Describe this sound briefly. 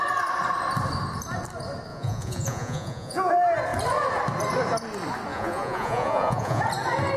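Basketball bouncing on a hardwood court during play, with players' shoes and movement, in the echo of a large sports hall.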